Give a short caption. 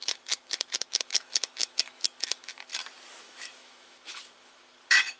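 Metal hand tools and bolts clinking and clicking against each other and the engine, over a steady hum.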